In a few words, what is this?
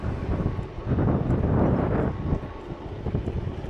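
wind noise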